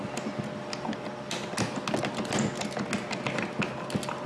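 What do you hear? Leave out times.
Irregular clicks, taps and knocks of a Makita hammer drill's casing and parts being handled and fitted back together, with a screwdriver turning screws into the housing. A faint steady hum runs underneath.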